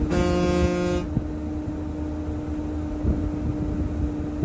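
A bus horn sounds once for just under a second, about half a second in, over the steady drone of the bus running at highway speed, heard from inside the cabin.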